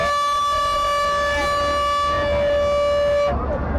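A horn blown in one long, loud, steady note that cuts off suddenly about three and a half seconds in, followed by crowd chatter.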